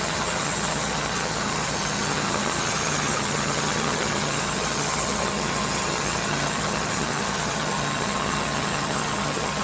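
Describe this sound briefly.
Wood-Mizer LT35 portable band sawmill running steadily, its engine and band blade sawing through a walnut log.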